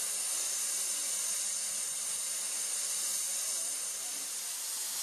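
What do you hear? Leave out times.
LNER D49 three-cylinder 4-4-0 steam locomotive Morayshire hissing steam loudly and steadily.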